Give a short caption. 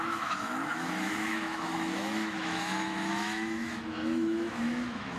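Drift cars sliding at full throttle: engines revving up and down as the throttle is worked through the slides, with tyre squeal and skidding on the tarmac.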